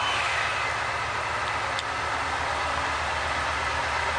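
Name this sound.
motorcycle engine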